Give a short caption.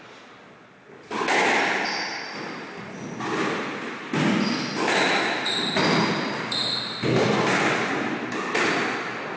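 Squash rally: the ball smacking off rackets and the court walls in quick succession, each hit echoing in the enclosed court, with short high squeaks of shoes on the floor.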